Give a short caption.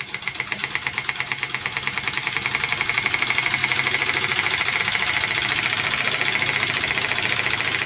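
Ind-X electrically heated toy steam engine running, its single oscillating cylinder exhausting steam in rapid chuffs.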